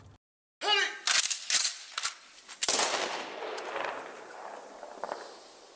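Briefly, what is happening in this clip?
Gunfire.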